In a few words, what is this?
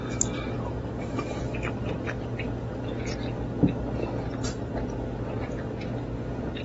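chewing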